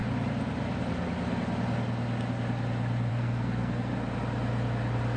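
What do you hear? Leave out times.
Diesel semi-truck engines running at low speed, a steady low drone as tractor units without trailers roll slowly past.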